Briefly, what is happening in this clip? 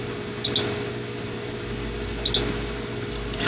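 Computer mouse clicks, sharp and scattered, often in quick pairs like double-clicks.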